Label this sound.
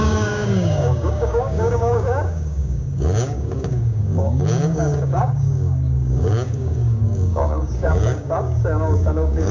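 race car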